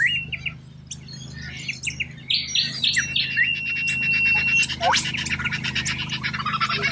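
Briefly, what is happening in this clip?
Noisy miners calling. Scattered chirps and short whistled slides come first.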